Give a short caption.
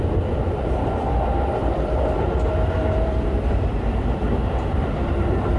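Keikyu 1000-series electric train (set 1033, Siemens GTO-VVVF inverter) running, heard from inside the car. There is a steady rumble of wheels on the rails.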